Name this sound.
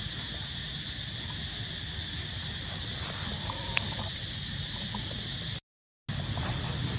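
insects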